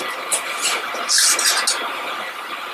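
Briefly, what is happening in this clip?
Glossy photobook pages being handled: a few short paper rustles.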